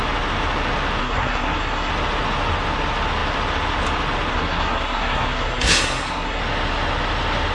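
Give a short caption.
Steady drone of diesel semi-trucks idling.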